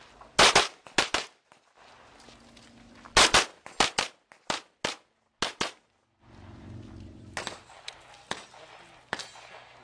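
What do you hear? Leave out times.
Handgun shots fired in quick pairs and short rapid strings on a practical pistol stage.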